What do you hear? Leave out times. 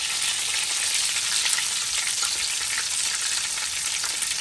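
Flour-dredged chicken thighs frying in hot canola oil in a frying pan.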